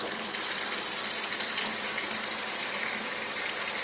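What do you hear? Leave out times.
Electric pump of a wine plate filter running steadily with a faint even whine and light mechanical clicking, while filtered wine gushes from a hose into a plastic vat.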